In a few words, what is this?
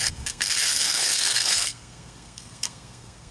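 concrete edger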